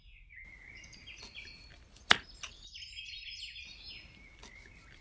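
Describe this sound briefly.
Small knife cutting a tomato on a wooden cutting board, with a few sharp knocks as the blade meets the board.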